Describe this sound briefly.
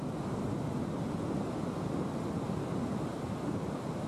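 Steady rushing of water over a shallow river riffle, a low, even roar with no breaks.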